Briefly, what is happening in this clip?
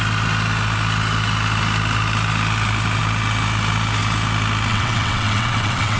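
Tractor engine running steadily at an even speed.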